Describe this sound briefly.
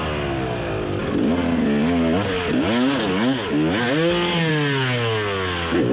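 Several enduro dirt bike engines, two-stroke KTMs among them, revving up and down at once with their pitches crossing, as the bikes are worked up a steep dirt climb.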